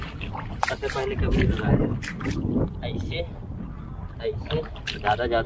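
Feet sloshing and squelching through the water and mud of a flooded rice paddy, with people talking in the background.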